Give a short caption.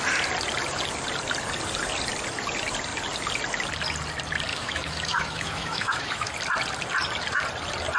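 Steady trickle of running water.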